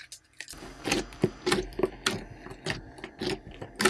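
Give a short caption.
Large mass of glittery mixed slime being kneaded, squeezed and pressed flat by hand, giving a dense run of quick wet clicks and crackles.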